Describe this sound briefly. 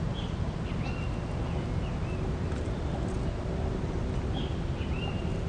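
Several short bird chirps over a steady low outdoor rumble.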